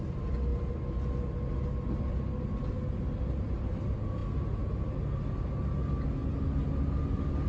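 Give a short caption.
Volvo B7TL double-decker bus with an Alexander Gemini body heard from the lower deck under way: its six-cylinder diesel and driveline run with a steady low rumble and a faint whine, against road noise.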